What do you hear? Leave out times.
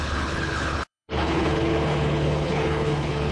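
Skid-steer loader's engine running steadily at a constant speed.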